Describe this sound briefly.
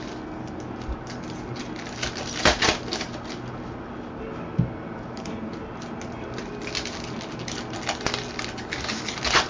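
Trading cards being handled and flipped through by gloved hands: sharp clicks and quick runs of snapping and rustling card edges and wrappers.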